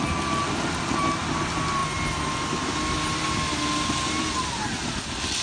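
LiuGong wheel loader's diesel engine running under load as the bucket digs into a pile of railway ballast stone, with a steady whine that falls in pitch about four and a half seconds in. A brief hiss near the end.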